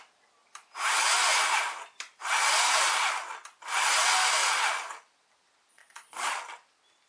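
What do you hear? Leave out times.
Worx cordless electric chainsaw run unloaded in repeated trigger squeezes, about eight in all. Each time the motor and chain whine up to speed, hold and wind down.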